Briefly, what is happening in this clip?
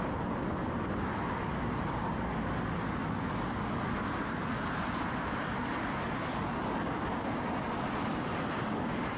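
Twin-engine Airbus A320-family jet airliner on final approach, its jet engines passing low overhead.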